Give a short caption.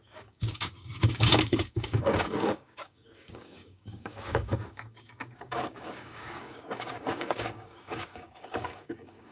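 Handling noises from a plastic welding helmet being reassembled: irregular clicks, taps and scrapes of hard plastic as the filter cartridge and wires are fitted into the shell and a knob on the outside of the shell is fastened.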